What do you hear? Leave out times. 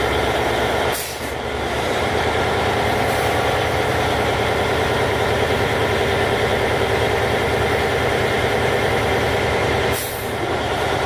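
Diesel engine of an antique cable-operated power shovel running steadily under load, heard from the operator's cab while the machine digs.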